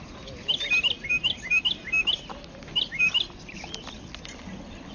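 Small caged birds chirping: a quick run of about ten short, high chirps over two to three seconds, then only faint background.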